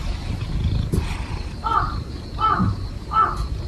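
Domestic cat giving three short, soft meows about two-thirds of a second apart, close to the microphone.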